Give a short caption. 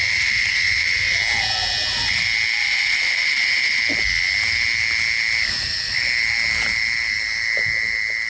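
A chorus of calling frogs.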